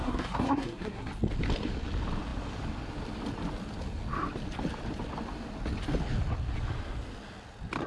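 Mountain bike riding over a dirt trail: tyre rumble with frequent knocks and rattles from the bike over bumps, dying down near the end.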